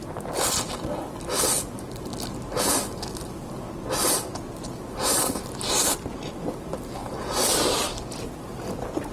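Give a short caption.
Close-miked slurping and chewing of Peyang instant yakisoba noodles: a few longer loud slurps.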